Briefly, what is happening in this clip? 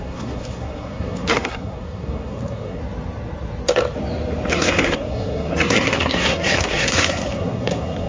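Gravel stones clattering on a plastic bucket.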